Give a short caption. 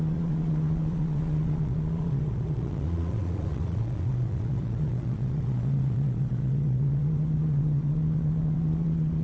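ATV engine revving as a quad churns through a mud hole.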